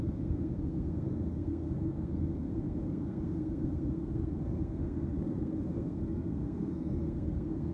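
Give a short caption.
Steady cabin noise inside a Boeing 737-700 climbing after takeoff: the low drone of its CFM56-7B jet engines mixed with the rush of airflow, heavy in the low end and unchanging.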